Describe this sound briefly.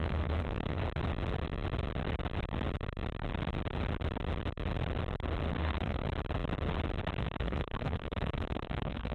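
Pontoon boat's motor running steadily while the boat is underway: a steady low hum under an even rushing noise.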